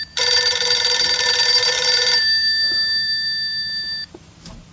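Phone ringing with an old-style telephone-bell ringtone. One burst of ringing starts about a third of a second in and lasts about two seconds, then its tones die away over the next two seconds.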